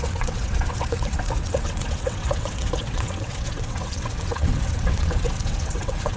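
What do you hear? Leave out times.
Water trickling steadily into a garden pond, with many small drips and splashes over a low rumble.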